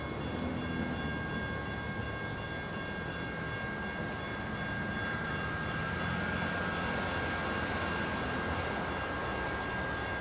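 Outdoor background sound: a steady low rumble with several faint, steady high-pitched tones over it that stop just before the end.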